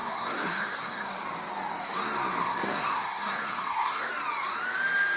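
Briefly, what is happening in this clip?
Corded electric drill running and drilling into the wall, its motor pitch rising and falling repeatedly as it is pressed in and eased off.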